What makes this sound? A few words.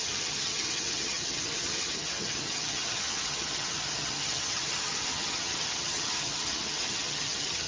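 milling machine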